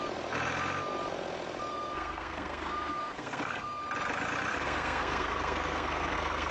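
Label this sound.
reversing alarm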